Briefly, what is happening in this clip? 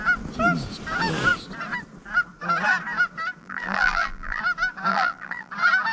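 A flock of lesser Canada geese calling, many short overlapping honks one after another.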